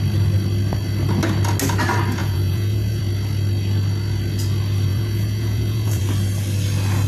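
Steady low electrical hum, with a few sharp clicks about one and a half to two seconds in.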